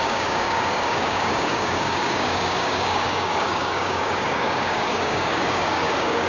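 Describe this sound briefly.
JR Hokkaido KiHa 183 series diesel train pulling away from a station, its underfloor diesel engines running steadily under power as the cars roll slowly past.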